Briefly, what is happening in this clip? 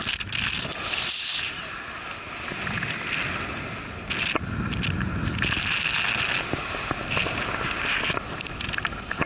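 Inflatable snow tube sliding fast down a groomed snow lane: a steady rushing scrape of the tube over packed snow, with wind buffeting the microphone.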